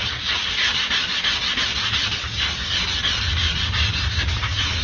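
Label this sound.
sandpaper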